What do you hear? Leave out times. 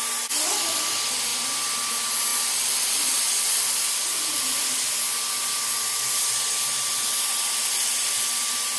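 Corded handheld electrostatic disinfectant sprayer running steadily: a constant motor whine under the hiss of fine mist.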